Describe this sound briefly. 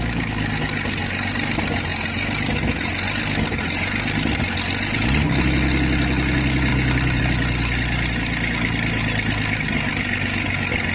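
Freshly rebuilt Chris-Craft Hercules marine engine running on a test stand just after starting.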